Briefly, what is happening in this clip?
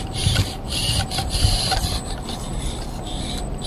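Small RC crawler working over roots and moss: scratchy rubbing and scraping of its tyres and chassis on bark and ground.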